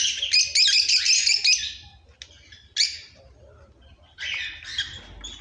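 Caged aviary birds chirping: a dense run of quick high chirps for about two seconds, a lone chirp, a short lull, then chirping again near the end.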